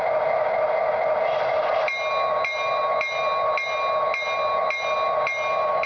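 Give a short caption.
O scale model Amtrak passenger train rolling past with a steady running hum.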